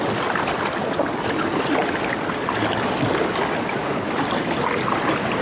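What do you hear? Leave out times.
Water splashing and washing past a canoe as it is paddled with a wooden paddle, the blade dipping into the water at irregular intervals.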